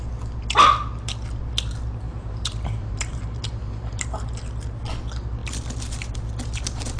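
Close-miked chewing of fast food: a scatter of short wet mouth clicks and smacks, a louder one about a second in, over a steady low hum.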